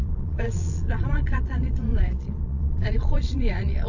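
Speech, mostly a woman talking, over the steady low rumble of road noise inside a moving car's cabin.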